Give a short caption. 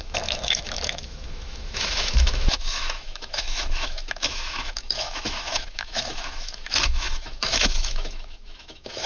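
Berries being crushed with a wooden pestle in an aluminium camping pot: a long run of wet crunching and dull knocks against the pot's bottom and sides.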